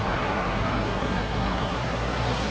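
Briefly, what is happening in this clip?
Steady rushing noise of a small business jet's turbofan engines as it rolls along the runway.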